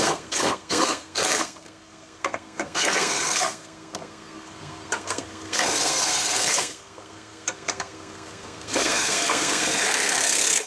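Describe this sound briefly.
Makita 18V brushless cordless impact driver, set to slow, running a new mower-deck spindle's mounting bolts in. First a string of quick trigger blips.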